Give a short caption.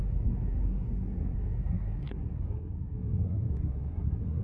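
Car running up a winding mountain road, heard from inside the cabin: a steady, loud engine and road rumble.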